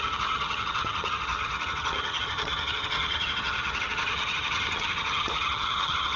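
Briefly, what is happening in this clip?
Model train rolling along the track.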